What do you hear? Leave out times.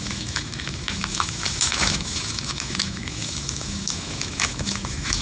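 Slime mixed with crumbled floral foam being squeezed and kneaded between the fingers: a soft crinkling broken by irregular crackles and sharp clicks, a few of them louder snaps.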